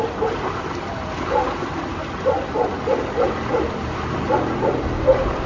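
A dog barking over and over in short yelps, in quick runs of three or four, over a low steady rumble.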